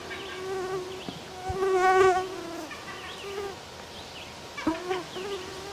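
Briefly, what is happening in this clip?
Black bear moaning.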